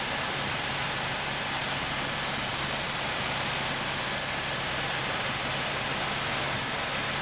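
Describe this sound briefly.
Helicopter engine and rotor noise heard from inside the cabin in flight: a steady, loud drone with a thin high whine over it.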